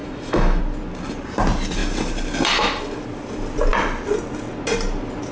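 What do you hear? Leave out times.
A frying pan, plate and metal utensil clattering.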